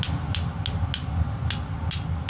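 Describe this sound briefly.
Glossy magnetic stones clicking against each other in the hands.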